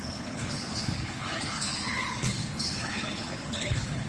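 Volleyballs thudding on a gym court, a few separate thumps, the loudest near the end, echoing in a large hall.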